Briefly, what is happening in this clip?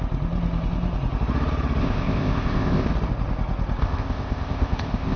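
Honda CB500X's parallel-twin engine running at low revs as the bike rolls slowly, its pitch rising and falling a few times with the throttle.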